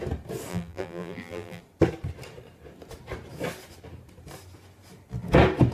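Light scraping and small knocks of wood on wood as a footstool's wooden base panel is slid into the grooves of its side supports, with one sharper knock about two seconds in.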